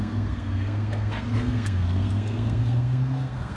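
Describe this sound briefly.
A car engine idling steadily.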